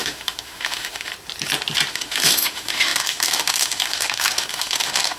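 Thin clear plastic parts bag crinkling and rustling as it is handled, with light clicks of small plastic kit pieces.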